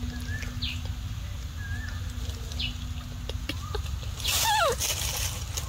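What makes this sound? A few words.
animal calls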